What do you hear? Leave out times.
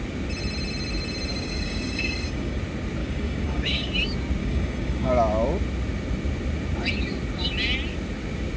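Car cabin road and engine noise while driving.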